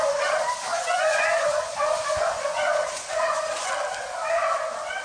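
A pack of beagles baying on a rabbit's track: many overlapping hound voices, one after another with no break.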